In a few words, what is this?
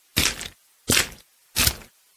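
footsteps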